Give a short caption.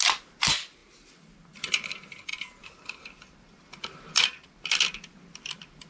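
Metal clicks of a CZ TS2 pistol being handled.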